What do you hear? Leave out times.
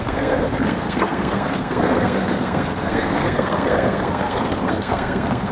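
Wet snow and sleet pattering steadily on an umbrella held close over the camera, a dense hiss full of small ticks.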